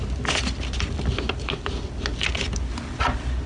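Glue stick rubbed over a folded paper square on a table: faint, scattered short scrapes and light taps as the paper is handled.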